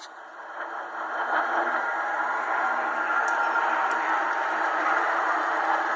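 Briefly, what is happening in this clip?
Jet aircraft flying over in formation.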